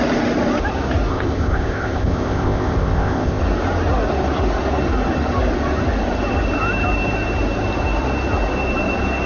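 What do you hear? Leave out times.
Electric Matterhorn Gotthard Bahn train running on its line, a steady whine of several held tones with a high-pitched tone above them.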